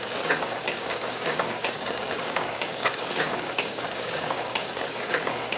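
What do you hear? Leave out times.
Small FORD metal shaper running, its ram stroking back and forth as the tool cuts a round bar held in the vise: a steady mechanical clatter full of sharp ticks.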